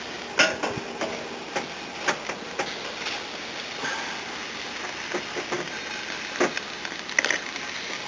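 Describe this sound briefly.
Metal grill tongs clicking and scraping against a charcoal grill's grate and aluminium foil while turning roasting tomatoes and chiles, over a steady hiss.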